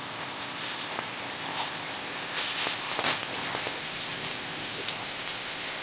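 Steady high-pitched insect chorus. A few short clicks sound about two to three seconds in.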